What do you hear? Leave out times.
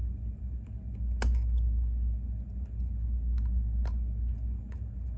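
Scattered small clicks and taps of hard resin-printed parts being handled as a stuck piece is worked loose.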